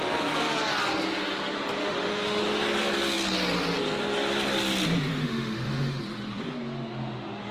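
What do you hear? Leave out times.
GT3 race cars going by one after another, their engines revving up and dropping back through gear changes, with several short sharp cracks along the way.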